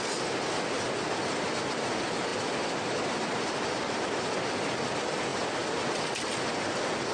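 Steady rushing of a mountain valley stream. A single short, sharp click sounds about six seconds in.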